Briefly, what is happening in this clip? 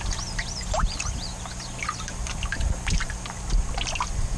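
Comet goldfish and a koi splashing and slurping at the water's surface as they snatch floating pieces of bread, a scatter of small irregular splashes and smacks over a steady low hum.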